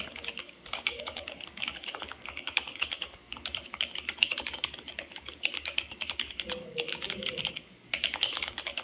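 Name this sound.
computer keyboard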